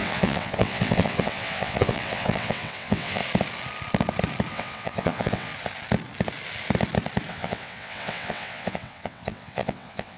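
Aerial fireworks display: many sharp bangs going off in rapid, irregular succession over a continuous crackling hiss, easing slightly toward the end.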